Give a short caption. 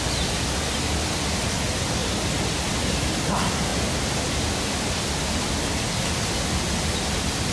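A few short shouted vocal calls, some sliding up in pitch.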